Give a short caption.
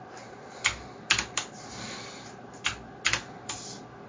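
Geekstar–Deck Hassium Pro 108 mechanical keyboard with clicky blue (Cherry MX-style) switches being pressed.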